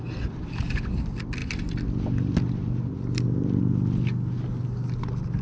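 A boat's motor running steadily, swelling louder about two and a half to three and a half seconds in and easing off again, with scattered light clicks and knocks of gear handling.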